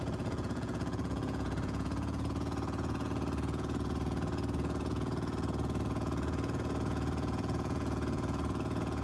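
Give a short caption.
Engine of a motorized outrigger boat (bangka) running steadily under way at constant speed, loud and unchanging in pitch.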